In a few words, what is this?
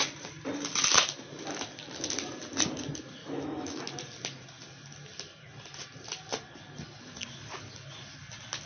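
packing wrap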